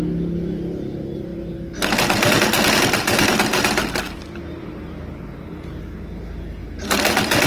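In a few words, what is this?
sewing machine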